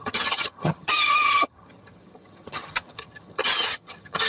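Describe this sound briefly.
Power tools drilling a hole into the steel backbone tube of a motorcycle frame for a gas tank mounting bung.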